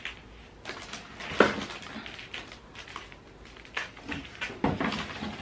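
A paper shopping bag rustling and crinkling as baby clothes are pulled out and handled. Irregular light clicks run through it, the sharpest about one and a half seconds in.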